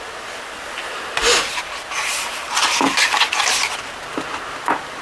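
Paper handling: a softcover photo book being picked up and opened, its pages and cover rustling and sliding under the hands, starting about one and a half seconds in. One sharp tap near the end.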